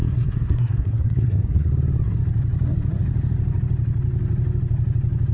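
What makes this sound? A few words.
motorcycle engine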